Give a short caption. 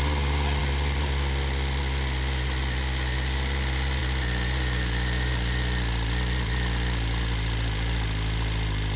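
BMW S1000 RR's 1000 cc inline-four engine idling steadily, heard through its side-mounted silencer.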